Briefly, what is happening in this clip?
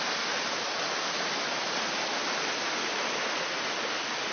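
Water gushing from a large drainage pipe outlet and splashing into a concrete channel below.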